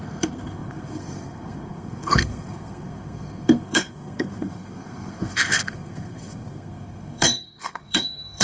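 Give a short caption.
Hand hammer striking steel: a rivet set and the ends of 1/8-inch rivets being hammered over on a rivet snap held in a vice.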